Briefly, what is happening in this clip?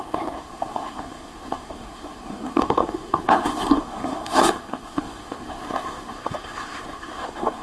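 A small cardboard box being torn open by hand: cardboard tearing and rustling.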